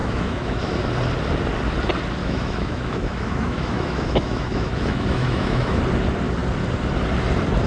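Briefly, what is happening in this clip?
A small powerboat's outboard motor running, mixed with wind buffeting the microphone and water noise.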